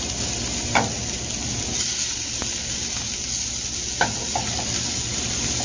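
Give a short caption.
Sea scallops and flour-dusted flounder fillets searing in hot oil in a stainless steel sauté pan: a steady, even frying sizzle, with a few light clicks.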